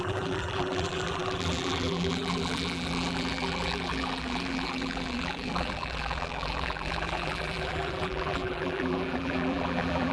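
Tractor diesel engines running hard and steadily under load as two tractors pull against each other in a tug-of-war.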